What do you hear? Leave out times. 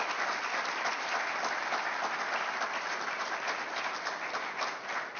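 Audience applauding.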